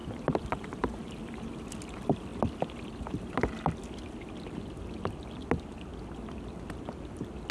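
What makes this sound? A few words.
reed stalks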